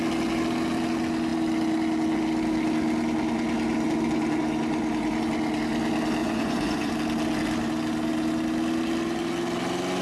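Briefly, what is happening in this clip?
Ford GT40 Mk II's 427 cubic-inch V8 idling steadily through its open exhaust pipes.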